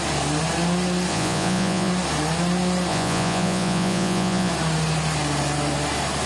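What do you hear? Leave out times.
Large band sawmill running and sawing through a trembesi (rain tree) root slab.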